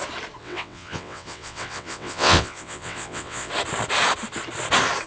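French bulldog puppies nursing: quick wet suckling clicks and snuffling breaths, with three louder snuffles about two and a half, four and five seconds in. Fur rubs and scratches against the microphone.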